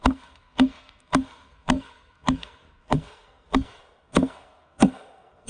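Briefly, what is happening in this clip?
An axe striking into a log again and again to split it along an existing crack, making boards. Handling rustle first.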